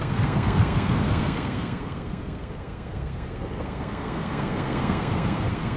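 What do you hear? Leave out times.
Sea waves washing.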